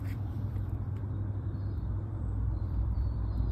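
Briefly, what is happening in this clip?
Outdoor background.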